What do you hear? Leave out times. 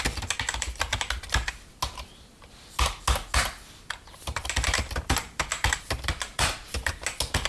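Fast typing on a computer keyboard: rapid runs of keystrokes broken by short pauses, with a few louder single key strikes standing out.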